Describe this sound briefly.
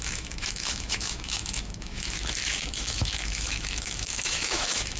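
Foil wrapper of a Topps baseball card pack being crinkled and torn open by hand, with the cards slid through in between.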